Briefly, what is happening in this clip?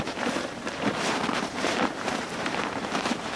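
Rustling and crinkling of a fabric hammock stuff sack as a hammock is drawn out of it by hand, with scattered sharper crackles.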